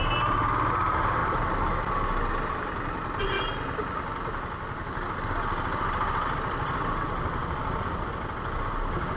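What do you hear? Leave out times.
Steady, fairly quiet engine and road noise of a motorcycle riding at cruising speed behind a jeep.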